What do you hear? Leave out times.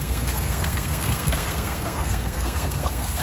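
Small waves of the bay lapping and splashing against the shore, with a few faint splashes here and there, over a steady rumble of wind on the microphone.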